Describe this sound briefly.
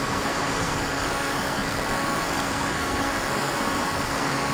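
Steady motor whine and propeller noise with wind rush from a radio-controlled model aircraft in flight, recorded on board. The pitch holds level throughout, as at a constant cruising throttle.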